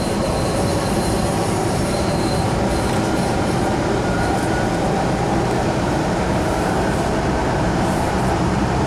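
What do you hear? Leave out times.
Sound Transit Link light rail train heard from inside the passenger car while running: a steady rumble of wheels on rail, with faint whining tones that slowly shift in pitch.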